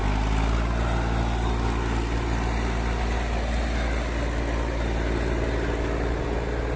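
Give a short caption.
Massey Ferguson 1035 tractor's three-cylinder diesel engine running steadily as it drives a brick-making machine's clay mixer.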